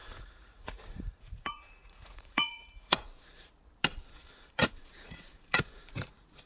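Hand hammer striking stone in irregular blows, about one a second. Two of the first blows ring with a clear metallic clink, and the later blows are sharp, loud knocks.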